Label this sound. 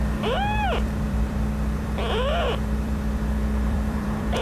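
kitten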